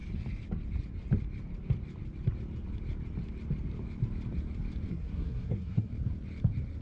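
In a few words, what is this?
trolling motor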